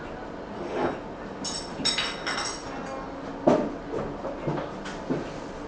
Nijo dori, Kyoto - bar, downtown Kyoto